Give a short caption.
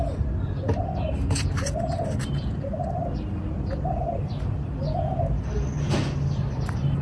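A bird calling in the background.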